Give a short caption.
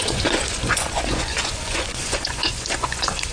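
Close-up chewing and crunching as a person eats a crisp cracker with rice and dry-fried anchovy sambal.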